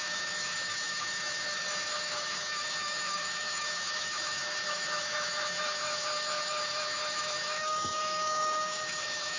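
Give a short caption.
Pneumatic air pen (air scribe) running against the rock matrix around an ammonite to smooth it off: a steady high buzz over air hiss.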